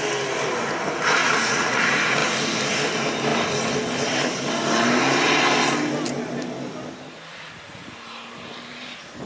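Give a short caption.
Beetle-bodied Volkswagen slalom race car's engine revving hard, its note climbing and dropping over and over as the car brakes and accelerates between cone chicanes.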